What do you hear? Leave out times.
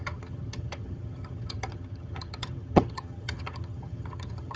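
Irregular small clicks and taps of a 1/24-scale diecast Porsche Macan Turbo model being taken apart by hand: a small screwdriver working screws, and metal and plastic parts clicking against each other and the wooden desk. A steady low hum runs underneath.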